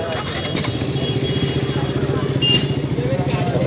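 KTM RC single-cylinder motorcycle engine idling steadily, building over about the first second and then settling into an even, rapid beat.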